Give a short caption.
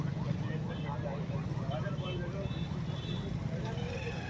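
Busy city-street ambience: steady traffic noise with people talking, and several short vehicle-horn toots.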